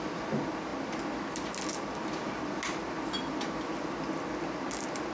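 A few small, sharp clicks and taps from hands working at food and tableware on a seafood-covered table, one louder click about three seconds in, over a steady low room hum.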